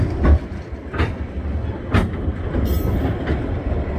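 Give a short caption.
Coal hopper wagons of a freight train rolling past.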